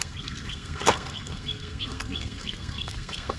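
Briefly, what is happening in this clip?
Splashing and sloshing in shallow muddy water as small catfish are scooped by hand and bowl, with scattered sharp splashes.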